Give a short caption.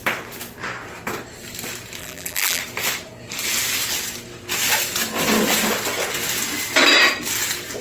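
Clear plastic bag crinkling and rustling around a cardboard drone box as it is handled and pulled free, with scattered knocks of the box.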